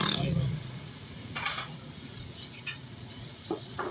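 Metal spatula scraping and clinking on a flat steel griddle a few times, the loudest scrape near the end. Street traffic noise is loud for the first second and then fades.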